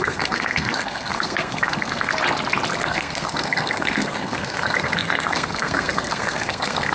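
Mutton curry simmering uncovered in a kadhai on a low gas flame: the thick gravy and oil bubbling with a steady run of small pops and crackles.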